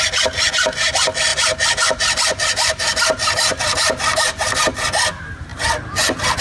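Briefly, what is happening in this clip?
Hand hacksaw cutting through a green bamboo culm.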